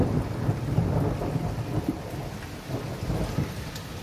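Heavy rain pouring onto a street, with a low rolling rumble of thunder that is loudest in the first second or two and then eases off.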